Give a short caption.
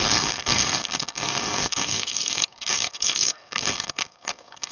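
A few knocks as a wooden box frame is handled.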